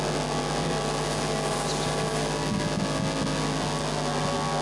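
Steady electrical mains hum, with a few faint low knocks about three seconds in.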